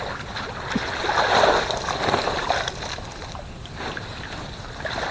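Muddy ditch water sloshing and splashing around a person wading waist-deep, loudest about one and a half seconds in, over a faint steady high-pitched tone.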